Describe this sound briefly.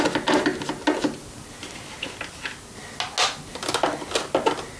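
A flat blade screwdriver backs small screws out of the plastic ice box cover of a Whirlpool French door refrigerator, making scattered light clicks and taps as the screws turn loose and are set down on the plastic.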